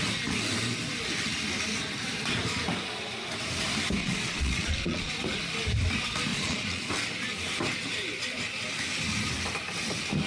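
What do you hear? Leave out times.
Small electric motors of remote-controlled HEXBUG BattleBots toy robots, Bite Force and Blacksmith, whirring as they drive around a plastic arena. Repeated sharp plastic clicks and knocks come at irregular intervals as the robots collide.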